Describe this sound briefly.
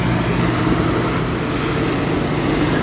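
Scania fire truck's diesel engine running steadily at low revs.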